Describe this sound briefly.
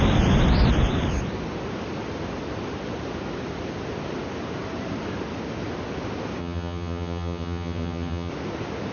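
Steady rushing noise of whitewater, with some wind on the microphone, in several clips cut together.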